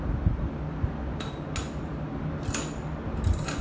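Several sharp metallic clinks from a bungee cord's metal hooks knocking against the motorcycle's chrome mirror and handlebar as the cord is hooked on, starting about one and a half seconds in and coming closer together near the end.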